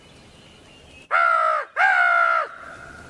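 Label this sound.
crow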